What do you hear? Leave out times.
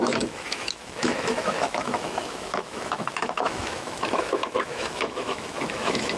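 Irregular clicks, taps and rubbing as hands and a hand tool work the metal spring hose clips and rubber coolant hoses on a plastic coolant header tank.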